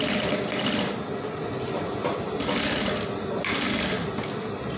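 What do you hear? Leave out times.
Industrial sewing machine running with a steady motor hum, with several short louder spells of stitching and fabric handling as the zip seam of a net and lining dress is worked.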